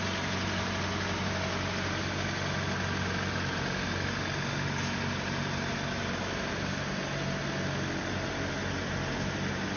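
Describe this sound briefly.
Tracked combine harvester's diesel engine running steadily at a constant speed.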